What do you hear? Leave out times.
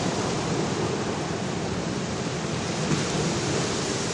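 Ocean surf.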